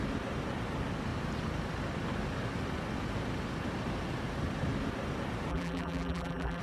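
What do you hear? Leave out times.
Steady street traffic noise, a continuous low rumble of vehicle engines with no distinct passes or horns standing out.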